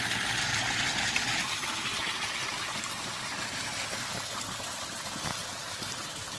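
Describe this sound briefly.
Water pouring over a small stacked-stone waterfall into a garden pond and trickling down a rocky stream.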